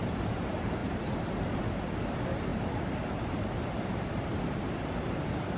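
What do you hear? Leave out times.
Large waterfall and the river below it rushing: a loud, steady roar of falling water that holds unchanged throughout.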